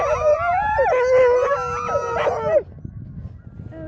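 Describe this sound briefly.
A team of Greenland sled dogs howling and yelping together at feeding time, many voices gliding up and down over one another.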